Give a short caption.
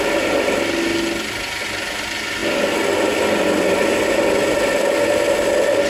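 Small metal lathe running steadily.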